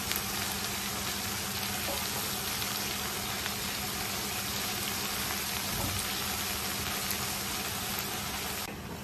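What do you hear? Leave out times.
Mixed vegetables frying in oil in a large aluminium pot, a steady sizzling hiss as they are stirred with a spatula.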